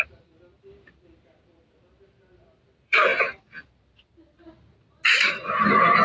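Mostly near silence on a video call, broken by a short vocal sound about three seconds in and a longer voice sound starting about five seconds in.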